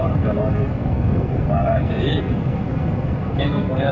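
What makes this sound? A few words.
truck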